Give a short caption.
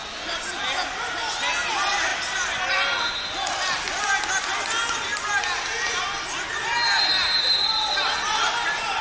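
Wrestling-hall din of voices and shouting coaches, with several short shrill whistle blasts from referees.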